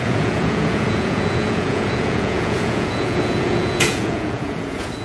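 Philips HD9270 Essential XL air fryer's fan running steadily during a 200 °C browning cycle. About three and a half seconds in there is a sharp click as the cycle ends, and the fan starts to spin down, its hum falling in pitch and fading.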